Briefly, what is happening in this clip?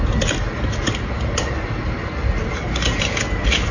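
Small kitchen knife scraping and cutting the skin off a knobbly Jerusalem artichoke against a wooden cutting board.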